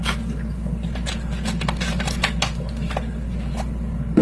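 Scattered light clicks and taps over a steady low hum, with a louder sound starting just before the end.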